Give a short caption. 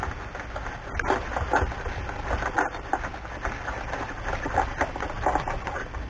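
Irregular clatter of plastic and metal scrap parts being handled and knocked about on a workbench while an appliance is taken apart by hand.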